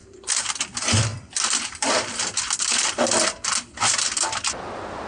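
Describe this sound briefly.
Foil-faced insulation crinkling and clicking as it is pressed by hand against the log wall behind a stove chimney, a quick irregular series of rustles.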